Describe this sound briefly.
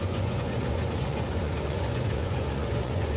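Gill 961 combine harvester's engine and threshing machinery running steadily as it cuts wheat, a loud even hum heard close up from the operator's seat.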